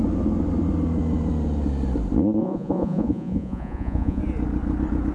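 Motorcycle engine running under way, then slowing down, with a brief rising-and-falling sound about halfway through, and settling to a steady idle as the bike comes to a stop.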